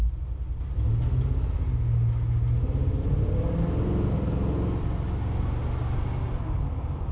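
Big-block V8 of a 1971 Chevy pickup pulling the truck up the street, heard from inside the cab: a deep rumble that builds about a second in as the engine takes load, then eases back a little near the end.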